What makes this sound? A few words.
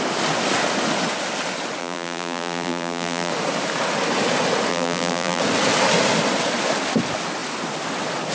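waves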